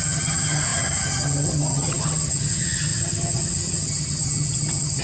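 Steady high-pitched drone of insects.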